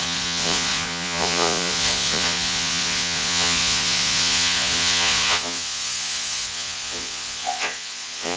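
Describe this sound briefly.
Chopped broccoli, carrot and onion sizzling in oil in a nonstick frying pan as a silicone spatula stirs and scrapes them, with occasional sharp taps of the spatula on the pan.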